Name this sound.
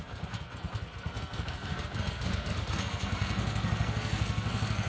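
sawmill engine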